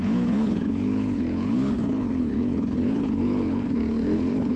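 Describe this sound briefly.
Enduro motorcycle engine under hard riding, its revs rising and falling again and again, with short drops as the throttle is closed.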